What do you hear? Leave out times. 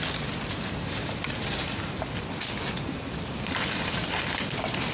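Long-tailed macaque foraging in the undergrowth: short, uneven bouts of leaf and twig rustling and crinkling.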